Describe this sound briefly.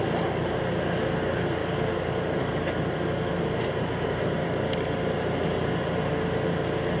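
Modern diesel-electric road locomotive running steadily as it rolls slowly past.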